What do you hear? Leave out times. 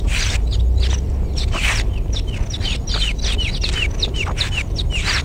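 Small birds chirping in a rapid string of short, falling chirps over a low steady rumble.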